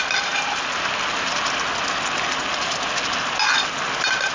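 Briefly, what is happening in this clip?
Chicken thigh fillets sizzling in hot oil in a frying pan, a steady hiss.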